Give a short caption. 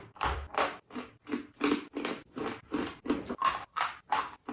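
Lumps of white chalk being bitten and chewed.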